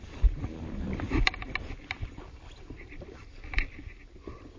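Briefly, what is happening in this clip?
Wind and sea noise around a jet ski on open water, with scattered irregular knocks and clicks from handling fishing gear on the craft.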